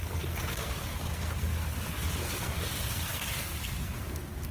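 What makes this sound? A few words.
lake waves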